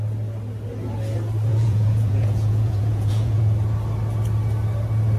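Steady low hum of street traffic and idling vehicles at a city curb, with faint voices in the background.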